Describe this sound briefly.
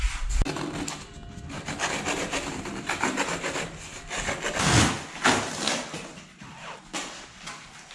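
A flat-pack cabinet being unpacked and assembled: cardboard packaging rustles and tears, and the board panels are shifted and knocked.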